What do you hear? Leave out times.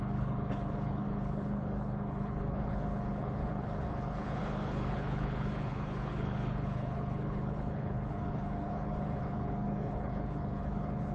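Engine of a ride-on roller running steadily while rolling stone in on a driveway.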